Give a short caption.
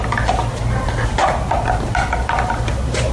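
A German shepherd's claws and paws and a person's footsteps tapping and scrabbling on stone paving as they run.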